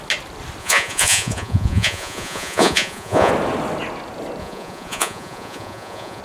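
Break-barrel air rifle being handled, broken open and loaded: a run of sharp metallic clicks and knocks, a short rushing noise about three seconds in that fades away, and one last click about four and a half seconds in.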